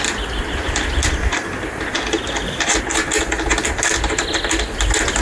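Handling noise from a plastic car snorkel body: scattered small clicks and taps over a low rumble, cutting off suddenly near the end.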